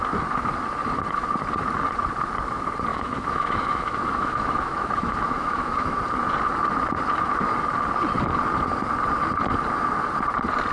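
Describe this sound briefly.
Mountain bike coasting fast down a dirt singletrack: a steady high buzz from the rear freehub ratcheting, over the rumble of the tyres on dirt. Scattered sharp knocks and rattles come from the bike hitting bumps.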